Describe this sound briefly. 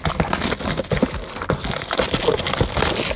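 Plastic shrink wrap crinkling and tearing as it is pulled off a cardboard trading-card box.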